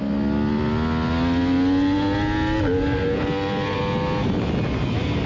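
Yamaha R1 inline-four engine heard onboard at racing speed: the engine note climbs under acceleration, drops sharply at an upshift about three seconds in, then fades after about four and a half seconds into a steady rush of wind noise.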